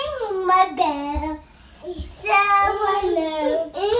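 A toddler girl singing in a high voice: two short phrases with a pause of just under a second between them.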